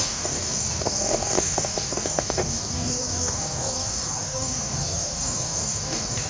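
A steady, high, even buzz from a chorus of insects. About a second in there is a quick run of soft clicks and taps.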